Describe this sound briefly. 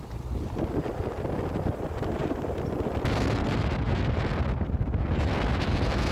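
Wind rushing and buffeting over the microphone of a phone filming from a moving car, over a low road rumble.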